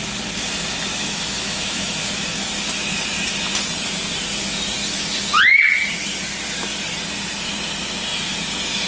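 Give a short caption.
A garden hose with a spray nozzle running, a steady hiss of water.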